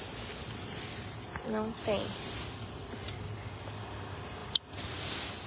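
Plastic trash bags rustling and crinkling as they are pushed and handled, under a steady low hum from a running shredding machine. A sharp click comes just before the end.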